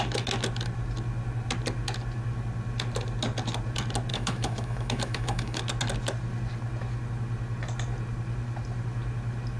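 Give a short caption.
Computer keyboard typing.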